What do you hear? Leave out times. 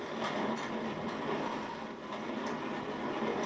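Passenger train running, heard from inside the carriage: a steady rumble with a few faint clicks.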